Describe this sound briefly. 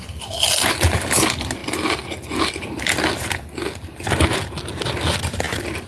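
Lay's potato chips being bitten and chewed close to the microphone: irregular crisp crunches.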